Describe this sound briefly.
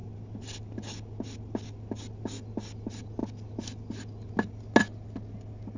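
A knife blade scraping sisal leaves lengthwise against a wooden board, stripping the green pulp off the fibres.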